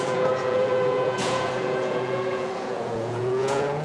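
BMW Sauber Formula One car's V8 engine running steadily, rising in pitch about three seconds in, with a few brief sharp bursts along the way.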